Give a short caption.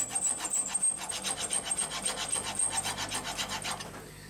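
Hand smooth file stroked quickly and rhythmically over a small metal rod on the rollers of a roller filing rest, mostly rubbing now rather than cutting, because the flat has reached the depth the rollers allow.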